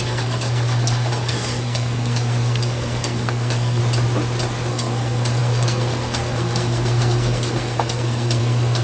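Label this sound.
colored pencil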